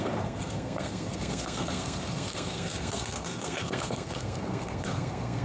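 Aglaonema leaves rustling and stems crackling as the plant is handled, with a run of sharp crackles about three to four and a half seconds in and one more near the end.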